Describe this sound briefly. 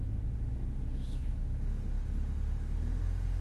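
Motorcycle engine running steadily, a low even rumble.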